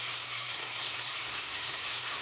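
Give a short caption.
Diced onion, garlic and tomato sizzling steadily in hot oil in a frying pan as canned corned beef is added.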